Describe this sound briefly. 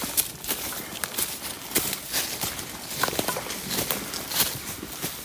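Footsteps crunching through dry fallen leaves and twigs on a forest path, with many sharp crackles.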